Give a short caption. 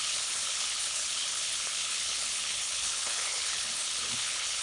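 Rice, chopped tomato and oil frying in a pot over a gas burner, giving a steady high sizzling hiss.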